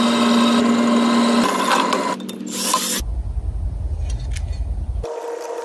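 Drill press motor running steadily while drilling holes through a metal plate, a pitched hum that breaks off about two seconds in. A few clicks and a sharp tap follow near the three-second mark, then only a quiet low hum.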